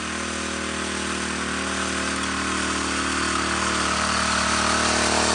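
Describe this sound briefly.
Walk-behind gas rototiller's small single-cylinder engine running steadily under load as its tines churn the soil.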